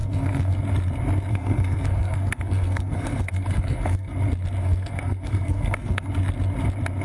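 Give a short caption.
Steady, loud rumbling ride noise from a seat-post-mounted GoPro on a moving bicycle: wind over the camera microphone and vibration from the concrete path coming through the mount.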